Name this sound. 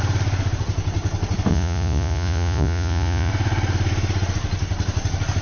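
motorcycle engine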